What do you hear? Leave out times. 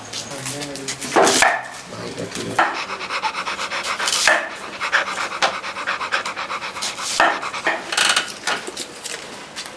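Knife slicing onions on a wooden cutting board.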